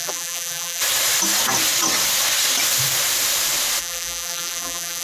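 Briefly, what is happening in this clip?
Slotted metal spatula clacking and scraping against a metal kadhai as a tomato-and-spice masala is stirred, over a steady frying sizzle.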